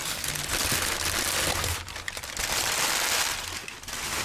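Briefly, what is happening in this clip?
Crumpled brown kraft packing paper crinkling and rustling as it is pulled in handfuls out of a cardboard shipping box.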